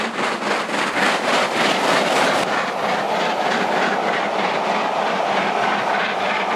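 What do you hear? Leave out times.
LMS Jubilee Class 45699 Galatea, a three-cylinder 4-6-0 steam locomotive, running fast with its exhaust beating rapidly and evenly as it passes under the bridge.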